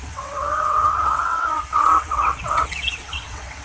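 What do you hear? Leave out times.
Young bantam and silkie chickens calling: many short, repeated peeps that rise in pitch, with a few sharp clicks among them.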